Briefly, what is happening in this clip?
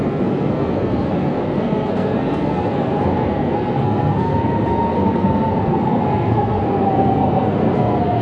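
Cát Linh–Hà Đông line metro train running between stations, heard from inside the car.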